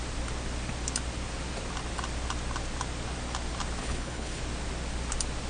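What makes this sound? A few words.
computer mouse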